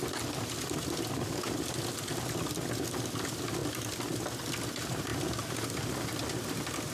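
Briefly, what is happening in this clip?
Sparse, irregular light taps and clicks of a MacBook Air laptop's keys and trackpad, over a steady low background hum.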